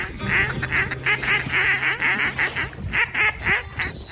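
Ducks quacking in a rapid run of calls, about four a second. About four seconds in, the quacking gives way to a loud, steady, high-pitched whistle blast.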